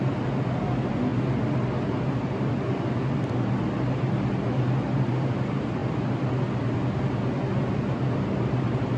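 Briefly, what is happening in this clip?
New York City R142-family subway train running at speed.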